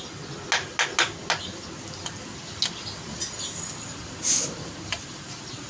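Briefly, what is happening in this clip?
Sharp taps and clicks from hand work on steering box parts.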